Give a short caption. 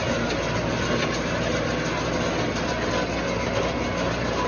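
Massey Ferguson tractor engine running steadily while working hay in the field.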